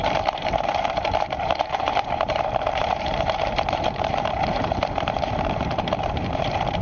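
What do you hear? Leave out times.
Mountain bike rolling fast down a dirt and stone track: a steady whirring buzz from the bike and tyres, with rattles over the stones and wind buffeting the camera.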